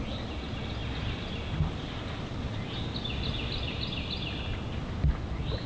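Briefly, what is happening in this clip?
A songbird singing runs of repeated two-part notes.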